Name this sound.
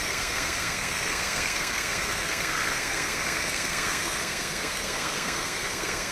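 stream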